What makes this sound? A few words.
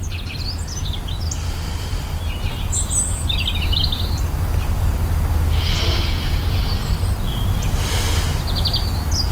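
birds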